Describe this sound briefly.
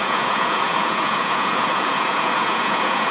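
Steady hiss of a handheld gas torch flame heating a pre-soldered Anderson power-pole contact so its solder melts.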